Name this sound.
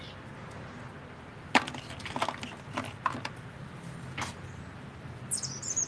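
painting tools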